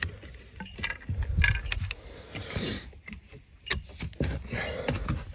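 Light scattered clicks and rustles of a white plastic push-fit plumbing fitting being handled and pushed onto the end of a copper pipe by hand.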